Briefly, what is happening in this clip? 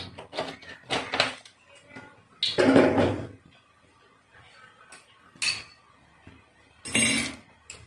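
A scattering of short clinks and knocks of kitchenware.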